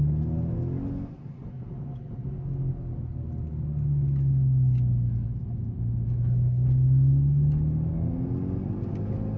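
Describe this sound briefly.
Volkswagen Golf GTI Edition 35's 2.0-litre turbocharged four-cylinder through a custom stainless-steel exhaust, heard from inside the cabin while driving. The engine note climbs with revs several times and drops back in between.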